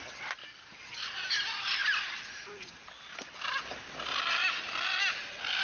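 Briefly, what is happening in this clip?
Macaws calling in flight.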